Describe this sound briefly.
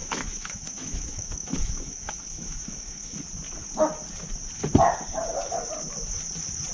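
Crickets chirping in a steady high trill, with scattered footstep-like clicks. A few short, louder sounds stand out over them.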